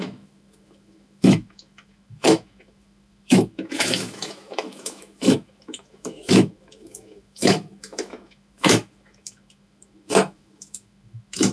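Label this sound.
slime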